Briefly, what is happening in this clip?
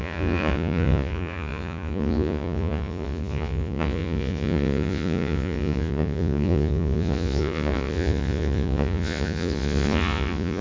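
Railroad passenger cars rolling past close by: a steady rumble of steel wheels on rail, with irregular clicks and clanks as the trucks cross rail joints.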